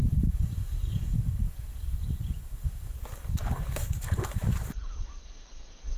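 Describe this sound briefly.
Wind rumbling on the microphone, with a few sharp clicks.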